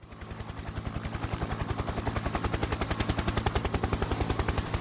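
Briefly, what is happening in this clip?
Helicopter rotor blades chopping in a rapid, even beat over a steady engine tone.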